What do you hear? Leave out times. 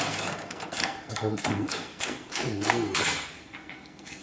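Hightex 7273PLK heavy-duty pattern sewing machine stitching thick webbing at speed, a loud steady rapid needle chatter.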